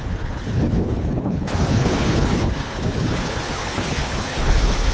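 A loud, steady rushing noise with no pitch or rhythm, which turns brighter and hissier abruptly about a second in.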